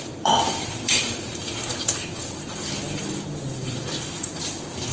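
A steel tumbler knocking twice against metal, the first knock sharp and ringing, then a faint tick, followed by soft rustling of dough being kneaded by hand in a brass plate.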